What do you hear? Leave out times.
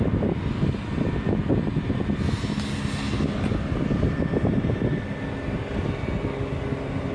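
Kubota B2230 compact tractor's three-cylinder diesel engine running at idle, a steady low drone.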